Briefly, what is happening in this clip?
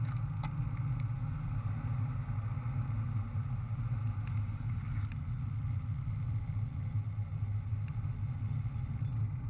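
Wind buffeting the camera microphone at speed on a road-bike descent: a loud, steady low rumble, with scattered thin clicks here and there.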